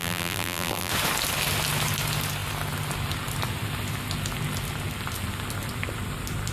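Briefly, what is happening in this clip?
Water hitting a burning, melted plastic Xbox 360 controller.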